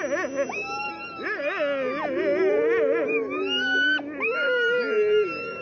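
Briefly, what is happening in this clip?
Greenland sled dogs howling together in a loud, overlapping din, the pack's excitement at getting-ready time before a run.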